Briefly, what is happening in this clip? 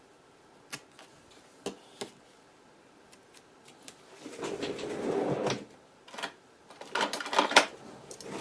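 Hands fetching and handling scissors and supplies at a desk: a few light taps and clicks.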